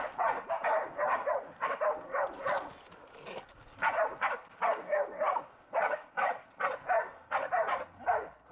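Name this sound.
dog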